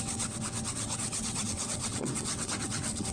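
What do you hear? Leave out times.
Brush scrubbing the threaded steel leadscrew of a lathe compound slide in a parts washer, in rapid, even back-and-forth strokes.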